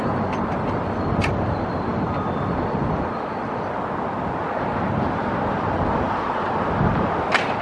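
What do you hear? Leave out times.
Street traffic with a heavy engine running close by.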